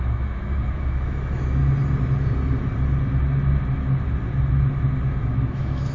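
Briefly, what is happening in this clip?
A low, steady rumbling drone.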